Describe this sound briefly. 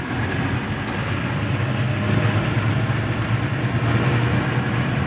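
Diesel truck engine running and road noise heard from inside the cab while driving, growing gradually louder.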